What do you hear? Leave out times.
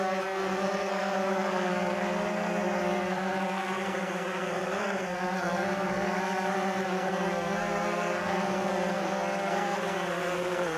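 DJI Phantom 3 Professional quadcopter's four motors and propellers hovering: a steady buzzing whine of several close pitches that waver slightly against each other.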